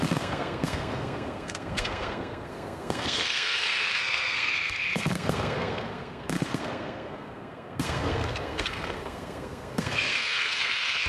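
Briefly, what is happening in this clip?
Fireworks display: a rapid, continuous barrage of aerial shell bursts, bang after bang.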